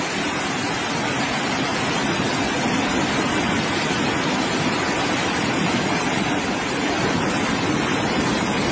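Steady rushing noise of a mudslide's debris flow: muddy water running over rocks and rubble.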